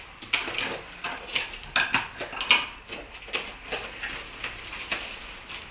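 Packaging and gift wrapping rustling and crinkling in quick irregular scrapes as packages are handled and cut open with scissors.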